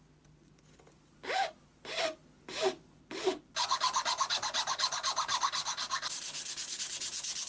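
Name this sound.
hand file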